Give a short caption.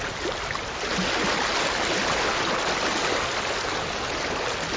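Flowing water like a stream.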